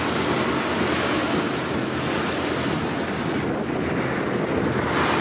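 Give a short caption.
Wind buffeting the microphone and water rushing past the hull of a boat under way, with a steady low engine hum beneath.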